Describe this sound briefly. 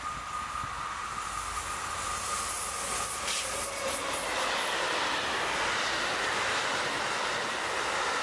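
Electric-hauled freight train of container and tank-container wagons passing close by, wheels rolling and clattering on the rails.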